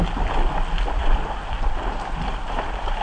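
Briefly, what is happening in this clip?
Water lapping and splashing around a drifting river raft, with a steady low rumble of wind on the microphone.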